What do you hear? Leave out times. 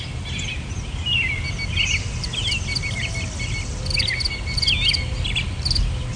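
Outdoor nature ambience: small birds chirping in quick, repeated short calls throughout, over a steady low rumble.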